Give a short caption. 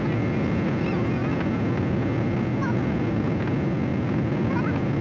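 Steady cabin roar inside a Boeing 777-200 airliner in flight: engine and airflow noise, with a thin steady high tone over it.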